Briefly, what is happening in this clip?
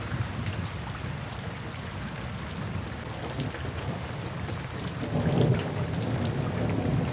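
Steady rain falling on forest foliage.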